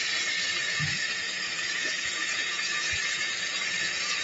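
Maggi noodles in broth simmering in an electric rice cooker: a faint, steady high hiss, with a couple of soft low knocks.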